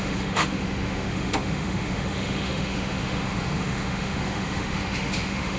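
An engine running steadily with a low, even drone, with a few faint clicks over it.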